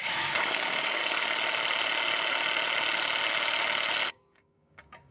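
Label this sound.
impact wrench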